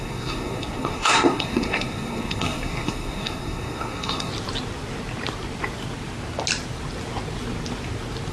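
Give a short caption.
Close-up mouth sounds of chewing french fries.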